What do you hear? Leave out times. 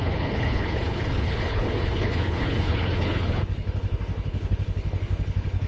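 Engine and road noise of a vehicle driving along, a steady low drone with hiss above it.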